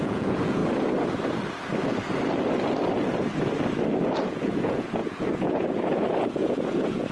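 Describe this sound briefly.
Wind buffeting the microphone, a noisy rush that rises and falls in gusts, with two short lulls.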